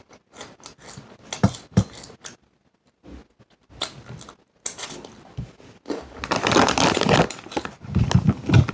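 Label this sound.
chip bag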